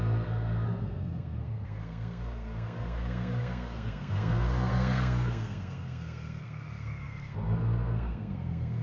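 Yamaha NMAX V1 scooter, single-cylinder with a CVT fitted with a modified (kalkal) pulley, riding up the street and passing close by. It is loudest about four and a half seconds in, then its pitch falls as it pulls away.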